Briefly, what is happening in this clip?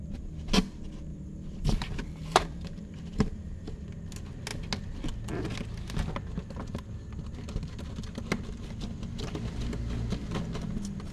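A kitten scrabbling and climbing at paper-lined box walls.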